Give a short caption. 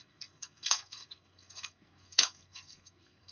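Glossy slime squeezed and kneaded by hand: irregular sticky crackles and pops of trapped air.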